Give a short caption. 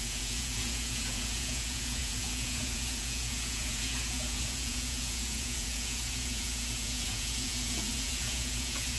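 Kitchen tap water running steadily into a sink.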